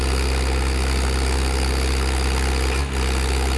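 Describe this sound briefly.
Mait Baby compact drill rig's engine running steadily and loudly.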